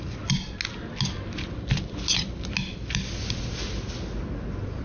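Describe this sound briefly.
Metal spoon clinking and scraping against a ceramic bowl as rice and toppings are stirred together.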